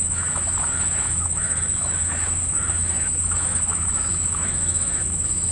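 Downy nestlings in a grass nest giving short, rapid calls, several a second. A steady high-pitched whine runs underneath.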